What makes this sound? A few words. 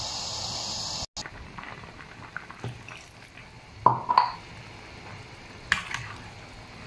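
boiling water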